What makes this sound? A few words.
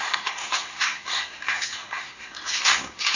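banknotes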